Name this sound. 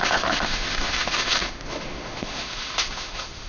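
wrapping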